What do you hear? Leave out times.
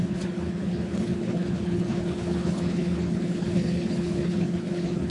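Steady low machine hum holding two unchanging tones, with a few faint clicks over it.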